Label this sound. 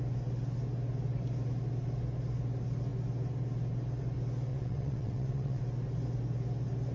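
room hum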